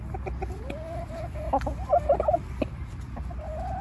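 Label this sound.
chicken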